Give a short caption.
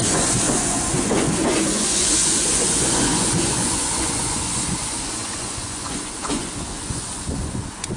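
Passenger trains moving over the station tracks: steady rumble and clickety-clack of wheels over rail joints and points.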